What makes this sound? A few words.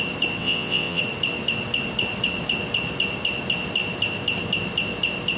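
gimbal motor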